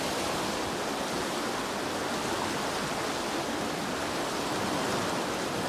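Fast, turbulent water rushing through a concrete-lined canal where it leaves the Bhadra canal tunnel, a steady even rush. The strong flow is taken for water released from the Bhadra dam.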